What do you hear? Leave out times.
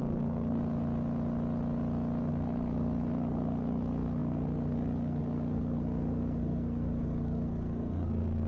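Triumph Scrambler 1200 XC's 1200 cc parallel-twin engine running at a steady cruise.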